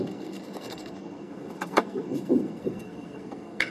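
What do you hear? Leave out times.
Handling noise while fitting a ceiling fan's light kit: metal parts and a screwdriver clicking, scraping and rattling in irregular bursts.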